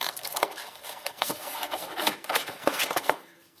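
Cardboard box insert being handled as a plastic power adapter is worked out of its slot: a run of scraping, rustling and small knocks that dies away near the end.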